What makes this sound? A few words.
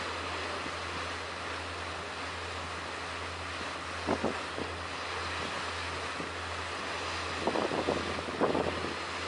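wind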